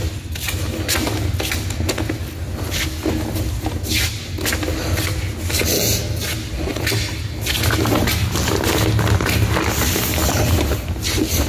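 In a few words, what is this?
footsteps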